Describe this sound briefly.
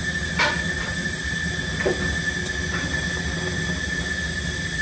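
Bunsen burner flame hissing steadily under a steady high whine, with three light clicks from the brass ball-and-ring rods knocking together.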